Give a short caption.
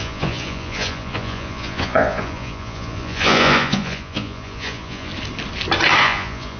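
Soft, sticky bread dough kneaded and folded by a gloved hand on a metal tray, with small tacky crackles and squishes throughout.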